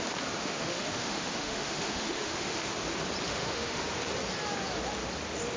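Steady outdoor ambience, an even hiss of background noise with a few faint, brief chirps.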